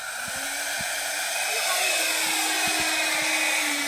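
The twin electric ducted-fan motors of a scratch-built model Boeing 737 whine steadily as the plane is hand-launched and climbs away. The whine grows louder over the first couple of seconds, and its pitch drops a little near the end.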